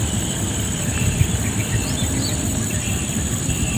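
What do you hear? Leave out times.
Steady high-pitched insect drone with many short chirps scattered through it, over a faint low rumble.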